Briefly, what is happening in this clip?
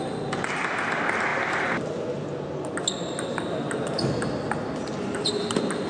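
Table tennis ball being played back and forth: the plastic ball clicking sharply off bats and the table, many quick pocks, several with a short ringing ping after them.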